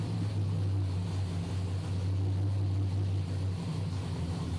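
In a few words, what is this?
car engine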